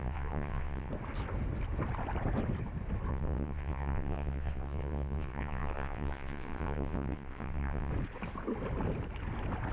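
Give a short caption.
Strong wind blowing on the microphone, a loud, low, gusting rumble, over water splashing against an inflatable kayak.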